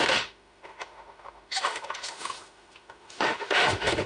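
Rigid clear plastic model-train packaging being handled: a sharp plastic scrape and clatter as the inner tray slides out of its box, a softer rustle, then a second burst of plastic rattling and scraping a little over two and a half seconds in as the model coach is taken out.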